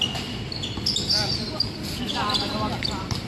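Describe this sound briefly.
Basketball game sounds: a ball bouncing on a hard court a few times, sneakers squeaking, and players calling out.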